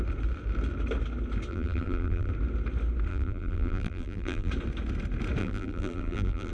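Rally car at speed on a gravel stage, heard from inside the cabin: a heavy engine and road rumble with a steady tone over it, and scattered sharp knocks as gravel strikes the car.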